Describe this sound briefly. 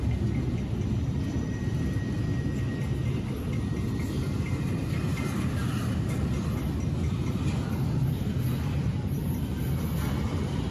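Double-stack intermodal freight train's well cars rolling past: a steady low rumble of steel wheels on rail, with a few knocks from the cars.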